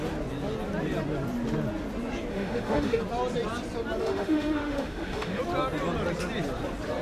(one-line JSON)
{"title": "Istanbul spice market soundwalk", "description": "recording of the dealers at the spice market, early evening in November.", "latitude": "41.02", "longitude": "28.97", "altitude": "10", "timezone": "Europe/Tallinn"}